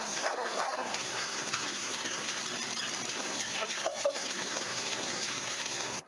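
Treadmill running with a steady noise under a dog walking on its belt; the dog gives a few short whines, once near the start and twice about three and a half seconds in. The sound cuts off abruptly near the end.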